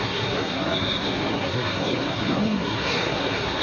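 Steady, loud rumbling background noise with faint voices mixed in.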